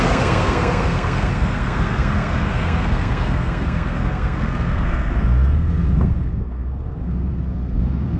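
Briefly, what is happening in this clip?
Dodge Charger SRT 392's 6.4-litre HEMI V8 idling with a low rumble.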